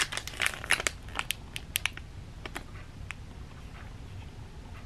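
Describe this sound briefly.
A packaged fruit bar's wrapper crinkling as it is handled.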